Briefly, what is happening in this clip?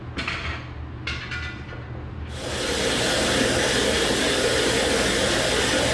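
A low steady hum with a few clicks.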